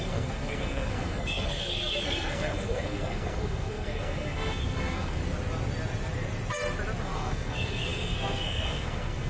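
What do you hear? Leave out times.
Street noise of a crowd talking over road traffic.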